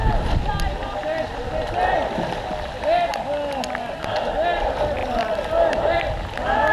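Several people shouting and calling at once, their voices overlapping throughout, over a steady low rumble of wind on the microphone.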